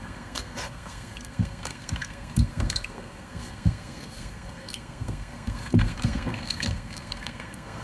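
Irregular wet splashes and knocks as a crocodile monitor moves about in shallow water in a plastic tub, its body and feet bumping the plastic; the loudest thump comes about five and a half seconds in.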